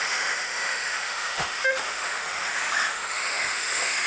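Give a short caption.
Electric 1/10-scale 2wd off-road RC buggies racing, a steady high-pitched whirr of motors and tyres with the odd rising whine.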